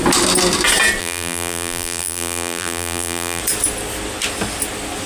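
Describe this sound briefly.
Wood fire crackling in a mud chulha under a kadhai of hot frying oil: scattered sharp ticks and pops over a steady low hiss.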